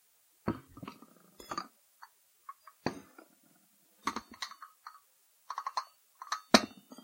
Serving coffee or tea - Bluebird 104-111
Putting cups down. Pouring into cups. At 0:40, taking a sip. At 0:48, chinking cups together to go ‘cheers’.
Original stereo Foley recorded summer 2021 in London and Essex, UK for Bluebird using paired Rode NTG-2 microphones.
Bluebird is a new, original, full-cast mystery/thriller audio drama series. A writer and his student probe the curious history of a remote English village: a burglar shot dead; an unaccountable tragedy on the train tracks; and the remnants of Cold War psychological experiments.
chinking, coffee, cups, pouring, serving, sip, tea